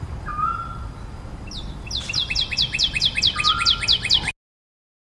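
European robin singing: a short whistled note about half a second in, then a fast run of quick notes falling in pitch, about six a second, with another short whistle among them, over a low steady rumble. It all cuts off abruptly near the end.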